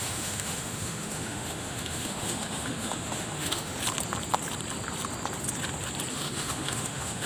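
Domestic rabbits munching leafy greens: faint, irregular little crunches and leaf rustles over a steady hiss.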